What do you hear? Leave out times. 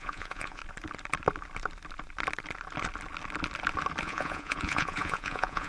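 Waterfall spray pattering and spattering right onto the camera, over the steady rush of falling water.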